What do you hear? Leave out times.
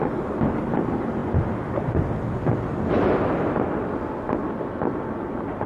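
Fireworks going off continuously.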